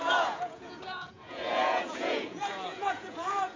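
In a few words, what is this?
crowd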